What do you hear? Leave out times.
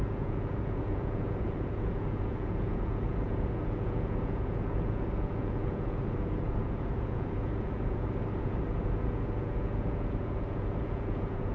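A car driving steadily on a motorway: continuous, even road and engine noise with a steady low hum.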